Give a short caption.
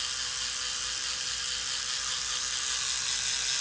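Electric toothbrush buzzing steadily in the mouth during brushing.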